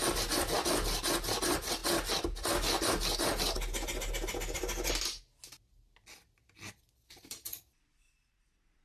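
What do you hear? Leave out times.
Wooden-handled handsaw cutting through a quartersawn beech board, in two long runs of quick, even strokes with a short pause between them.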